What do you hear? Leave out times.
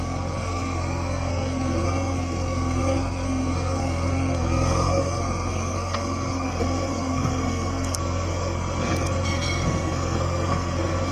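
JCB 3DX backhoe loader's four-cylinder diesel engine running under hydraulic load as the backhoe digs, its note rising and falling.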